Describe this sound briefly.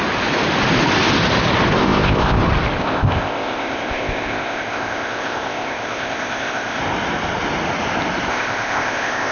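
Surf and shallow water washing over a reef flat, with wind buffeting the microphone.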